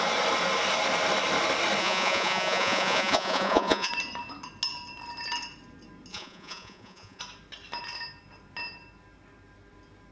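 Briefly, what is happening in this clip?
Portable metal-cutting bandsaw running and cutting through stainless steel pipe; the blade is too coarse for the job and chips the cut edges.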